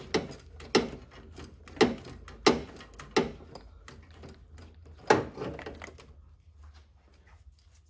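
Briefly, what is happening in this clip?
A socket wrench being worked on the 13 mm nut at the starter solenoid: irregular sharp metal clinks and knocks.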